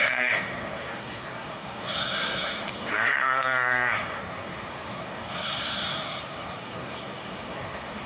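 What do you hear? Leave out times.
Sheep bleating.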